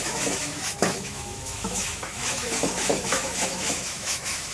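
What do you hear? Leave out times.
Noodles stir-frying in a black iron wok over a flame.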